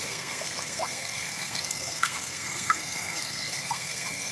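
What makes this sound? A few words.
running water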